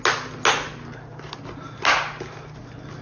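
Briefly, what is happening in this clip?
Plastic clips of a Shoei Neotec II helmet's interior liner being pushed and snapped into the shell.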